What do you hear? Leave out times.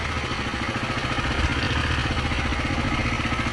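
Yamaha Grizzly 700 ATV's single-cylinder engine running steadily under way, its pitch wavering with the throttle.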